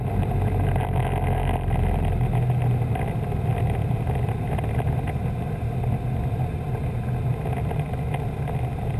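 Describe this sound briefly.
Piper PA-18 floatplane's piston engine and propeller running steadily in level flight, with rushing air over the microphone.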